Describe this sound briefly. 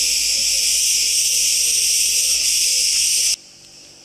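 A constant, high-pitched insect chorus holds steady.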